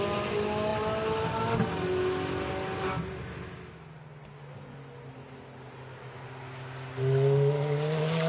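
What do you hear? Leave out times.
High-performance sports car engines on a racetrack, revving hard as the cars pass, with the revs climbing and dropping at gear changes.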